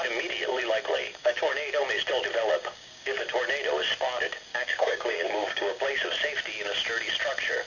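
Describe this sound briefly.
A voice reading a broadcast over a weather radio's small speaker. It sounds thin, with a light hiss, and runs on with short pauses.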